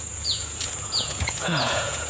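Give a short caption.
Outdoor wildlife ambience.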